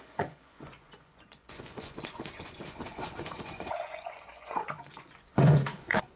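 Juice poured from a large jug into a stemless glass: a steady splashing pour lasting about two seconds. A little later there is a heavy thump, then a sharp knock, as the jug is set down on the stone countertop.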